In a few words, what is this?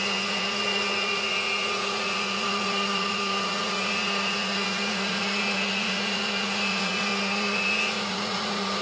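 CNC router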